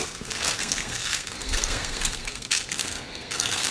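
Packaging crinkling and crackling in the hand as a small keychain is taken out and handled, a run of irregular soft crackles.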